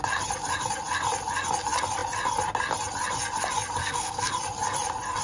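Steel spoon stirring thickening milk custard around a stainless steel saucepan on the heat, scraping the pan in a steady rhythm of strokes. The custard is kept moving continuously so it thickens without sticking.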